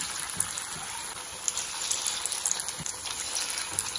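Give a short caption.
Batter-coated suzhiyam balls deep-frying in hot oil in an iron kadai.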